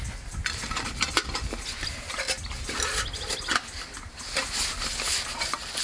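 Metal camp cookware being handled: irregular light clinks and clatter with rustling, over a low rumble.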